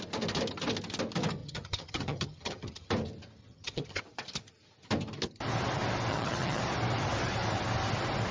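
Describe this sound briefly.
Storm noise of heavy rain and wind.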